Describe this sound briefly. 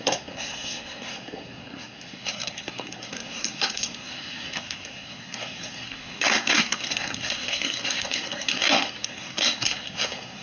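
A snack subscription box being opened by hand: packaging rustling and tearing in irregular bursts.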